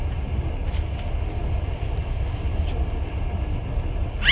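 Passenger train running, heard from aboard: a steady low rumble with a few faint clicks. Near the end comes a short, high squeak that rises and falls in pitch.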